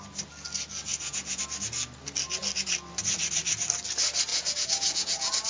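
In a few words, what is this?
scrubbing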